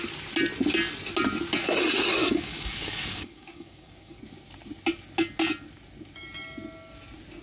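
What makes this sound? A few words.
stirring onions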